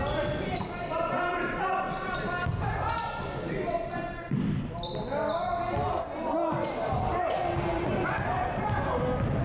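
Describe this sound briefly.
A basketball dribbled on a hardwood gym floor in repeated thuds, amid indistinct shouting and chatter from players and spectators in a large gym.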